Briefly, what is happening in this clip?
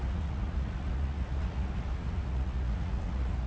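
Isuzu Erga city bus heard from inside the cab while driving on a wet road: steady low engine and road rumble with a hiss of rain and wet tyres.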